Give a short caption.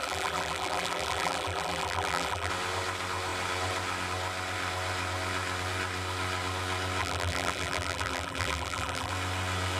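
A 1x30 belt sander running steadily, a constant motor hum under the hiss of the abrasive belt, as a steel knife blade is pressed against the belt's edge over the platen to grind a random rock pattern into the blade.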